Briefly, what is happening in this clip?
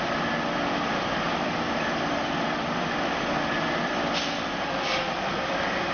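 Cat 5130 mining excavator's V8 diesel running hard under load as it digs and swings, with a steady wavering hydraulic whine. A few sharp knocks come through at intervals.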